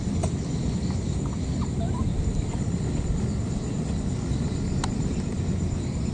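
Outdoor ambience: a steady low rumble with a thin, continuous high insect buzz over it. A few faint short chirps and one faint click about four and a half seconds in.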